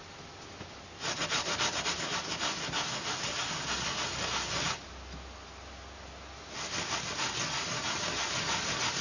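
An MDF jigsaw piece rubbed rapidly back and forth on a maroon abrasive pad, sanding its surface. There are two spells of rubbing of about three and a half seconds each, with a short pause between them.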